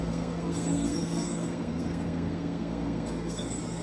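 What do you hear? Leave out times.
Sacramento light rail trains (Siemens-Duewag U2a and CAF S200 cars) rolling through a street grade crossing.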